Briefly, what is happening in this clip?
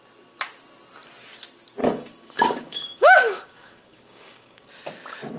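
Glass beer bottle being handled and worked open: a few soft knocks.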